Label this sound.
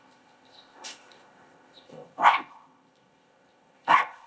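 dog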